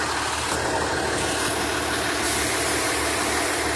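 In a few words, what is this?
fire engine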